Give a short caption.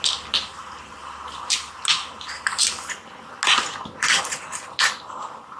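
Two kittens play-wrestling.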